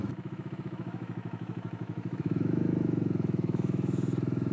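Bajaj Dominar's single-cylinder engine running at low revs under load, pulling the motorcycle up a steep dirt path. The throttle eases off about a third of a second in, and the engine gets louder again from about halfway as it is opened up.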